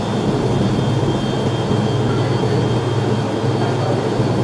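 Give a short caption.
Steady low background hum and rumble.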